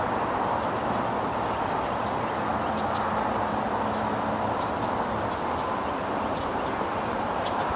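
Steady outdoor background hiss, with a few faint high bird chirps.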